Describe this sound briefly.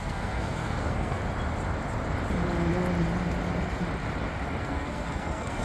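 Steady city street traffic noise.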